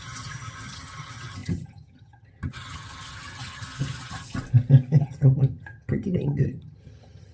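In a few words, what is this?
water tap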